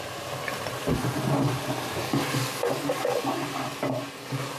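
Beef steak frying in hot oil in a clay cazuela, a steady sizzle, with a spoon stirring and scraping through the pieces and one sharp click a little past halfway.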